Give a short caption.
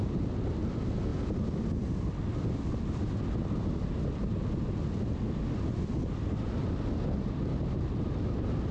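Steady road and wind noise from a car driving at speed, an even rush heaviest in the low end that keeps the same level throughout.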